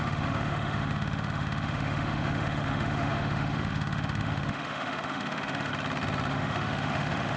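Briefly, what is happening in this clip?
Single-cylinder diesel engine of a two-wheel walking tractor running steadily with a knocking beat while it pulls a trailer of rice sacks through deep mud.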